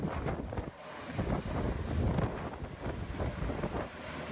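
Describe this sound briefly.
Black Hawk-type military helicopter overhead, its rotor and turbine running steadily.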